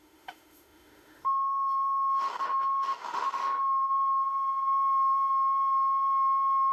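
A 1967 Panasonic RQ-706S reel-to-reel tape recorder starting playback. A light click comes as the play lever engages. A steady high beep-like tone then plays from the tape for about five and a half seconds, with a brief burst of hiss in its first seconds, and cuts off suddenly.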